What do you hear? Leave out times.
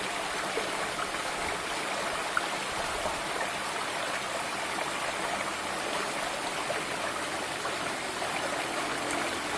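Shallow rocky stream flowing steadily, water running down between boulders.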